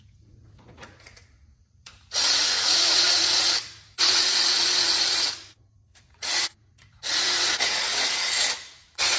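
Power tool running 10 mm water pump bolts into a Chevy 5.3L V8, its motor spinning up in runs of about a second and a half, with two short blips between. The last run cuts off at the end.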